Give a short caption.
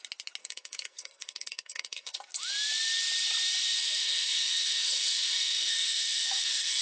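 Electric hand mixer beating flour and water into pakora batter.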